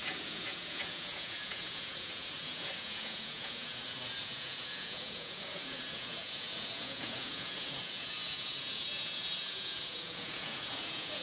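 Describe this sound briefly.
Steady high-pitched hiss of factory background noise.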